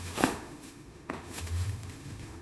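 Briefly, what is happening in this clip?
Hands handling a parcel wrapped in black plastic and packing tape, the plastic crinkling in a few short, sharp bursts.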